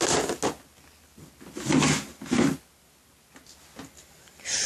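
Small plastic loom-band boxes and mini looms being handled on a table: a few short plastic knocks and clatters, in pairs about two seconds apart, with a brief scrape near the end.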